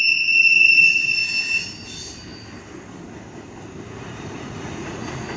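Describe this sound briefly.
Wheels of a passing CSX double-stack intermodal train squealing on a curve.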